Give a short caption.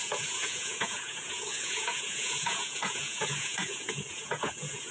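Pieces of sheep liver sizzling in sauce in a frying pan while a wooden spoon stirs them, with repeated irregular knocks of the spoon against the pan.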